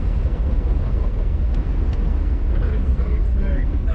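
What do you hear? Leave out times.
Mercury Marauder's V8 pulling hard, heard from inside the cabin.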